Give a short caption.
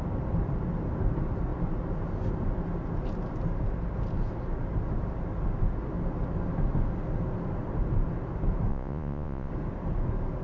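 Cabin noise of a 2020 Lexus ES 350 cruising at about 60 km/h, heard from the driver's seat.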